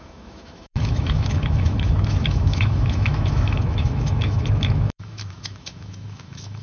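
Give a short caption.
A caracat biting and chewing, with quick sharp clicks of its teeth.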